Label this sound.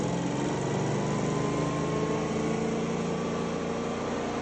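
generator engine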